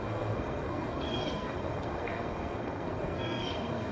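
A bird gives two short, nasal, cat-like mewing calls about two seconds apart, each slightly falling in pitch.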